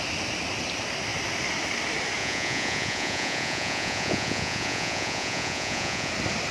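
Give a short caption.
Steady rush of a tall waterfall falling into its plunge pool.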